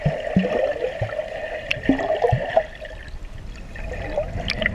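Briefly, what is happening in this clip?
Pool water heard through a camera held underwater.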